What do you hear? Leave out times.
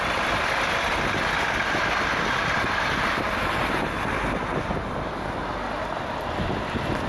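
New Volvo FH trucks pulling trailers drive slowly past one after another, with engine and tyre noise throughout.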